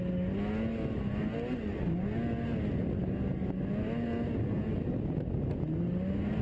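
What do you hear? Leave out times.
Snowmobile engine running while the machine travels along a trail.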